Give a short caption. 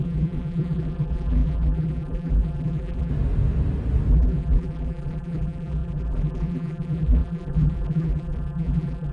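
Car driving on the road: a steady low rumble of engine and tyre noise.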